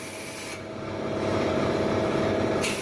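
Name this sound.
washing machine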